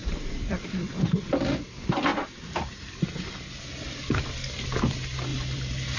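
Outdoor cooking sounds: scattered light clinks and knocks of utensils and dishes over a faint sizzle of food cooking, with a steady low hum coming in about half a second in.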